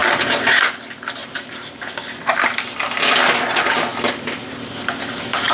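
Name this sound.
jigsaw pieces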